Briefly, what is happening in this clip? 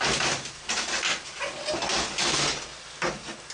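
Hard plastic SportRack rooftop cargo box being unlatched and its lid lifted open: a run of sharp clicks and knocks.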